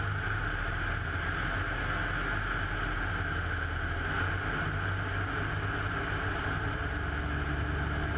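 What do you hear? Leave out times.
Rotec R3600 nine-cylinder radial engine and propeller of a Hatz biplane running steadily in flight, under a constant rush of airflow.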